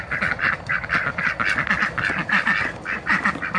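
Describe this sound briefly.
Ducks quacking in a rapid, continuous chatter of short calls, in a yard shared with chickens.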